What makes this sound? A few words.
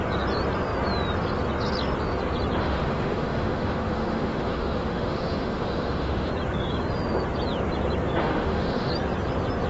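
turboprop aircraft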